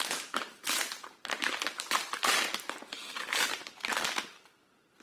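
A plastic snack bag crinkling and crackling in a quick run of snaps as it is pulled at to get it open, with a brief pause near the end.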